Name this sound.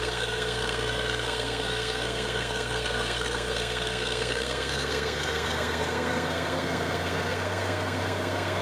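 drilling rig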